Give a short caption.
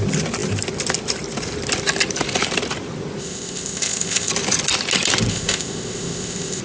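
Utility knife blade shaving and scraping a translucent orange bar of soap, giving irregular crisp crackling and scratching as shavings peel off, with a few louder crackles.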